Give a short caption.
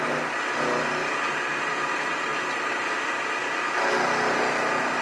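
Milling machine running.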